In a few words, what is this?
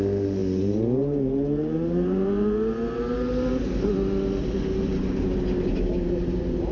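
truck engine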